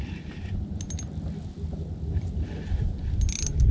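Spinning reel on an ice-fishing rod, ticking and clicking in short bursts about a second in and again near the end, while a hooked fish is played. A low rumble of wind on the microphone runs underneath.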